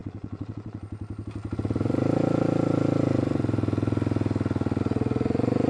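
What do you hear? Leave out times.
Honda 300EX ATV's single-cylinder four-stroke engine with an FMF exhaust, idling.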